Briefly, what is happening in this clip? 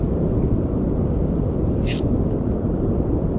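Steady wind rumbling on the microphone.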